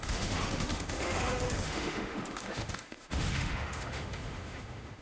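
Machine gun firing, its shots running together in a dense rapid stream; it breaks off briefly about two and a half seconds in, then comes back with a loud burst that fades away.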